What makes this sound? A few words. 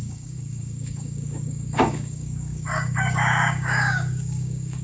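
rooster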